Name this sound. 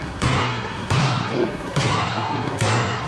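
basketball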